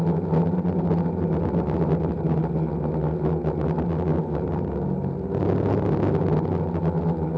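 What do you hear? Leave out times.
Octocopter's eight electric motors and propellers humming steadily, heard through the camera mounted on the craft, with wind buffeting the microphone.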